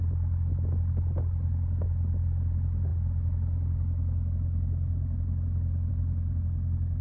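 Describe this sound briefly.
Light aircraft's piston engine running at taxi power, heard from inside the cabin as a loud, steady low drone.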